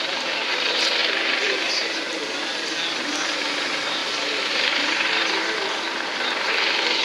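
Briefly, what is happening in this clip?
US Coast Guard MH-65 Dolphin helicopter flying low and slow, its turbine engines and rotors making a steady, even noise.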